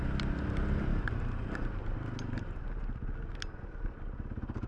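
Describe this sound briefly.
Yamaha WR400F four-stroke single-cylinder dirt bike engine running under way.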